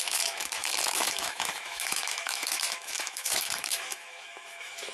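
Foil wrapper of a Pokémon TCG Sun & Moon booster pack crinkling and tearing as it is opened by hand, dying down about four seconds in.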